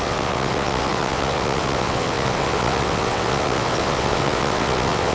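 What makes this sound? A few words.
river water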